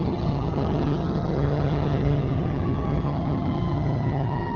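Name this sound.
ambulance siren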